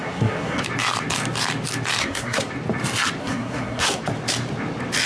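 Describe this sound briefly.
A kitchen knife slicing through a large raw Korean radish (mu) on a plastic cutting board: a series of irregular cuts and knocks of the blade against the board, over a steady background hum.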